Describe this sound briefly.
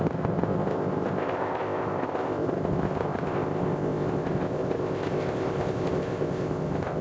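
Loud, steady rush of air over the camera microphone of a paraglider in flight.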